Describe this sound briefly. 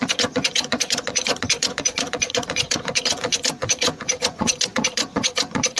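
Starfer 16-ton hydraulic bottle jack being pumped by its handle under load, a fast run of metallic clicks and clatter, played at double speed.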